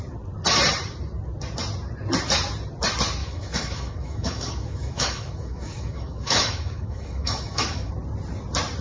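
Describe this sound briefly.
Plate-loaded barbell touching down on the floor between lifts.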